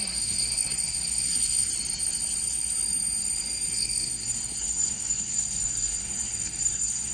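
Freight train of Talbot covered hopper wagons rolling past at close range: a steady rumble of wheels on rail with a continuous high-pitched squeal from the wheels.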